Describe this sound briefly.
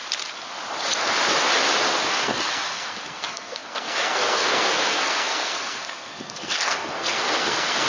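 Small waves washing onto a pebbly shore.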